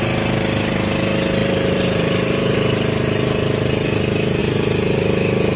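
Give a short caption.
Motorboat engine running steadily as a wooden passenger boat moves past on the river.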